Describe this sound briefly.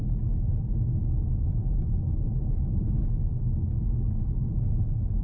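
Audi A6 engine hum and tyre-and-road rumble heard from inside the cabin while driving, steady throughout, with a few faint knocks.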